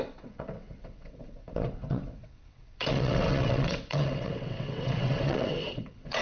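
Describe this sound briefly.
Powered ratchet running in short spells, with a steady motor whine, as it drives in the bolts holding the compressor mounting bracket to the rear door. A few clicks and knocks of the fitting and tool fall between the spells.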